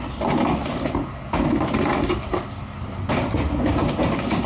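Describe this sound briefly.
Wire clothes hangers clicking and rattling against each other in several short, irregular bursts as they are separated one by one.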